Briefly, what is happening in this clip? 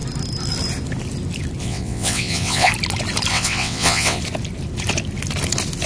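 Rustling and scraping of an angler's coat and fishing gear handled close to the microphone.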